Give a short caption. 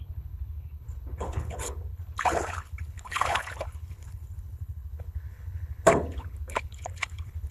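Pond water splashing and sloshing in a few short bursts, with scattered sharp knocks.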